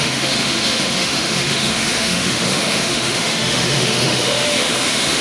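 Marx Commodore Vanderbilt toy locomotive running in reverse on tinplate track: its electric motor gives a steady hum over a noisy whir of gears and wheels on the rails.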